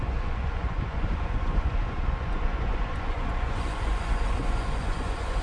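Wind rushing over the microphone of a road bike racing at speed, over a steady rumble of tyres and road.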